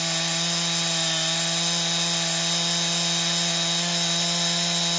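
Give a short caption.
Ported two-stroke Neo-tec NH 872 chainsaw (MS380 clone) breaking out of its cut and falling back off full revs.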